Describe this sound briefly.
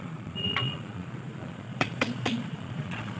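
A vehicle engine running steadily throughout.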